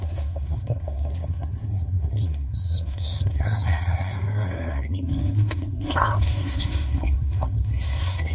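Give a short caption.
Chickens clucking in short, separate calls.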